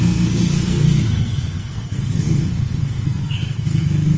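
Motor vehicle engine hum. It eases off about a second in and swells again near the end, with one short high chirp in between.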